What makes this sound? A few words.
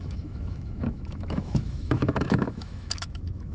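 measuring board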